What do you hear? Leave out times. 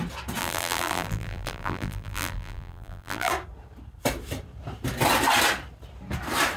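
Young barn kittens stirring and shuffling in their bedding: a run of short, irregular scuffling rustles.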